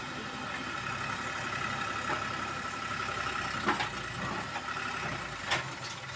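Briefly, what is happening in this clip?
Diesel engines of a Massey Ferguson 7250 tractor and a JCB backhoe loader running steadily. A couple of sharp knocks come early.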